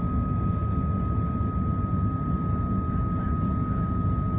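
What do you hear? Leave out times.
Airliner cabin noise during the climb: a steady, loud low rumble of jet engines and airflow, with a thin steady whine running through it.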